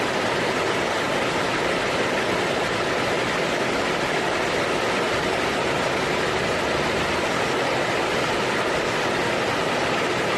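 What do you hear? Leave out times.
River water running over a shallow rocky riffle: a steady, even rush.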